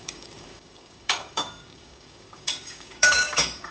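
Wooden chopsticks knocking and clinking against a stainless-steel pot of chicken curry as the chicken is poked and stirred: a few light, separate knocks, then a quick cluster of clinks with a slight metallic ring near the end.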